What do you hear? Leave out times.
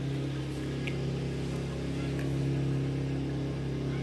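Steady low mechanical hum, unchanging throughout, with a few faint clicks.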